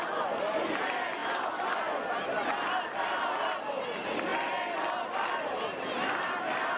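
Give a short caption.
Large crowd of demonstrators, many voices talking and calling out at once in a dense, steady crowd noise.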